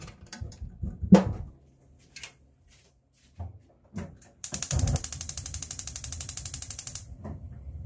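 A pot clanks loudly once about a second in, then a gas stove's igniter clicks rapidly and evenly for about two and a half seconds as the burner is lit under the pot of sea snails.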